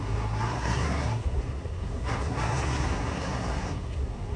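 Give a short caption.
Atkinson Borderer lorry's Rolls-Royce 280 diesel engine running under load, heard from inside the cab as the truck drives. Its note shifts a few times as the driver works through the gears of the Fuller Road Ranger gearbox.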